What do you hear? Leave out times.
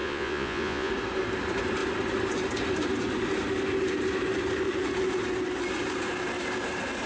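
A VL11 DC electric locomotive passing close with a freight train.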